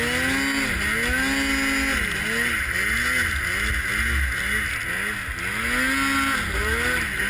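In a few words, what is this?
snowmobile engine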